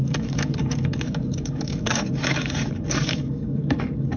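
Plastic wrap crinkling and corrugated cardboard rustling as hands work a card out of a plastic-wrapped cardboard mailer: irregular crackles and scrapes, busiest in the middle.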